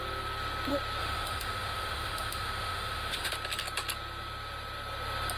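A Windows alert chime fades out at the start as a 'Permission denied' dialog pops up. A quick run of keyboard typing clicks follows a little past halfway, as 'antivirus' is typed into the Windows search box. A steady high whine and hiss underlie it all.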